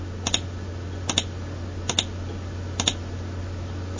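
Clicking on a computer while a poker hand replay is stepped through: five crisp clicks, about one a second, each a quick press-and-release pair, over a faint steady hum.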